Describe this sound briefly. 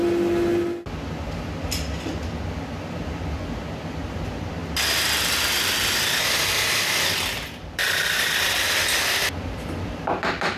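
Band saw running with a steady hum.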